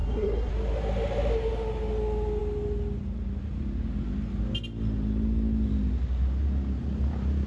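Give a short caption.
Heavy trucks' diesel engines labouring on a steep climb, with a steady deep rumble.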